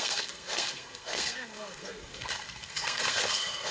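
Airsoft guns firing: sharp snapping shots at irregular spacing, singly and in a quick cluster about three seconds in, with faint distant voices.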